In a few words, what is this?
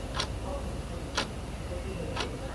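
clock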